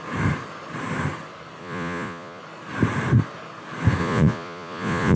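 Hair dryer running steadily, a constant fan hum, broken by about eight irregular low puffs of air buffeting the microphone, the loudest in the second half.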